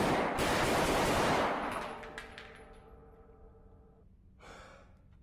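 Heckler & Koch MP5 (HK54) 9mm submachine gun firing full-auto in long continuous bursts, with a brief break about half a second in. The firing stops a little over one and a half seconds in, and the ring of the shots fades away.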